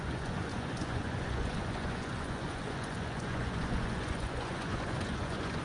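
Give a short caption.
Heavy summer rain falling steadily on garden trees, shrubs and lawn: an even downpour hiss with faint scattered drop ticks.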